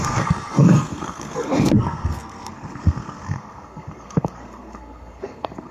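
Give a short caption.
Small plastic spinning tops spinning and scraping on a plastic tray.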